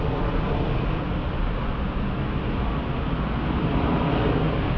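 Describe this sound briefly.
An airliner's engines passing close and loud.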